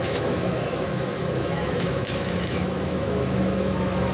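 Stick-welding arc from a small 450-watt inverter welder (Izumi MO-120), a steady crackling hiss as the electrode burns, with sharper crackles at the start and about two seconds in.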